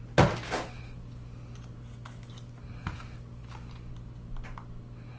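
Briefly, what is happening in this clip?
Cardboard trading-card box and packs handled on a table.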